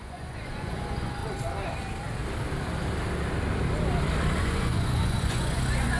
New Taipei City, Taiwan - Traditional markets